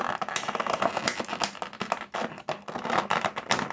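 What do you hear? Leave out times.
Clear plastic blister tray crackling and crinkling as an action figure is worked out of it by hand.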